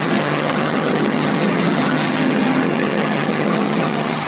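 A passenger train moving away along the track: a steady diesel engine hum over rail noise, fading as it recedes, with the hum dropping away near the end.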